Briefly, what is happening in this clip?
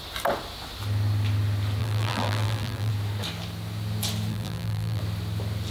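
A few wooden knocks as barnwood boards are set down.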